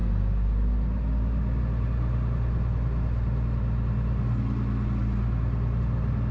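Case IH MXM 155 tractor's diesel engine running steadily under load while pulling a plough.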